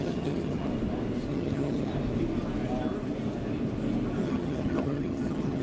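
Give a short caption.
New York City subway train running, heard from inside the car as it moves alongside a station platform: a steady rumble and rattle of the wheels and car, with passengers' voices over it.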